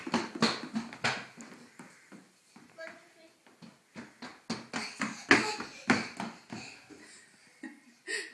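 A small child's quick footsteps on a hardwood floor, a series of short light thumps, with small children's voices mixed in.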